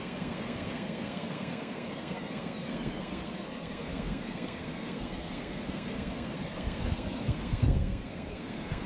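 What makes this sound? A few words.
wind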